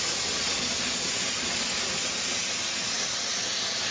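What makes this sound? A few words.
steam locomotive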